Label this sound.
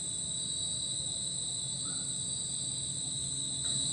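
crickets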